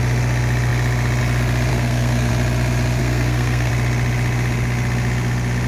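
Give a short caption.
Thermo King trailer refrigeration unit's small diesel engine running steadily at a constant speed, with a strong low hum.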